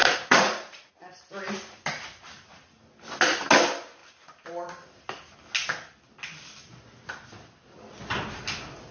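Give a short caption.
Skateboard wheels and deck slapping down on a bare concrete floor as the rider lands 180s in a row.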